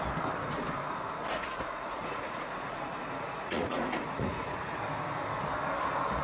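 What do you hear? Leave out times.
A few sharp knocks and clicks over a steady background hiss.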